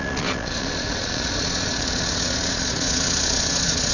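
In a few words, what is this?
marker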